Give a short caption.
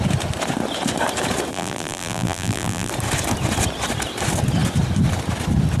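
Hoofbeats of a ridden horse on a sand arena.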